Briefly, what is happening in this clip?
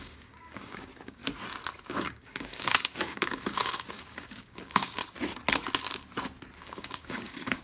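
Hands working slime.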